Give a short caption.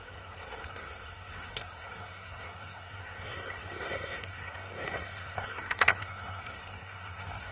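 Eating sounds: chewing and light clicks of chopsticks and wooden spoons against plastic takeout containers.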